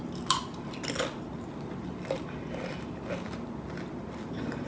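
A Doritos tortilla chip bitten with one sharp crunch about half a second in, then chewed with a few fainter crunches.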